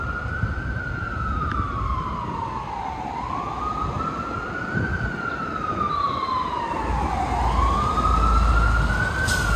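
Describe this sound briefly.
Emergency vehicle siren in a slow wail.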